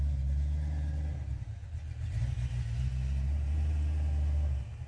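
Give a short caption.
1989 Ford Mustang fox body's 5.0 V8 running with a low rumble, rising and falling with the throttle.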